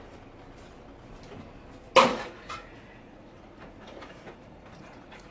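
A single sharp clank of kitchenware about one and a half seconds in, followed half a second later by a lighter tap, over quiet kitchen room tone.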